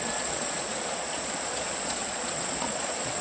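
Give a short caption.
Insects droning with one steady, high-pitched tone.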